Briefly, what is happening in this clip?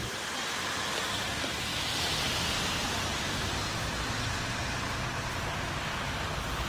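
PKP ET22 electric freight locomotive passing with a long train of open coal wagons, a steady low hum under a swelling rumble of wheels on rails.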